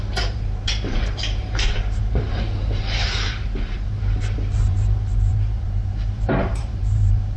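Darts being pulled out of a bristle dartboard with a few light clicks, then a steel-tip dart striking the board with one sharp thud about three-quarters of the way through.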